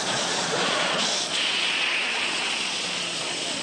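A man hissing long and steadily through his teeth, imitating a vampire recoiling; the hiss grows stronger about one and a half seconds in.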